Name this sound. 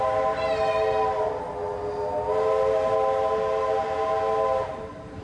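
steam whistle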